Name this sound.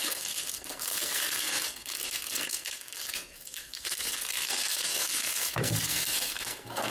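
plastic wrap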